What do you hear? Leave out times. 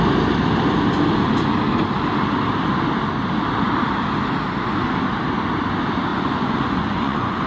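C-130R's turboprop engines running steadily on the landing rollout and taxi. Three engines are turning; the No.1 engine is shut down with its propeller feathered after an in-flight engine stop.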